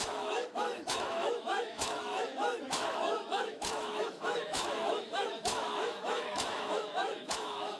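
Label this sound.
chest beating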